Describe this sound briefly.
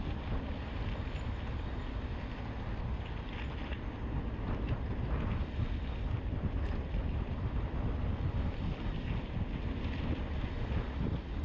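Wind buffeting the microphone over a continuous rattling rumble, like wheels running over a rough, rocky track.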